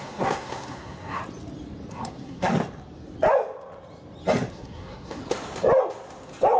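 Old English Sheepdog barking at squirrel monkeys in their cage: a string of about eight short barks, roughly one a second.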